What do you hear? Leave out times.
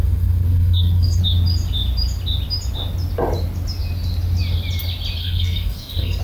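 Small birds chirping and singing in short repeated phrases, over a steady low rumble.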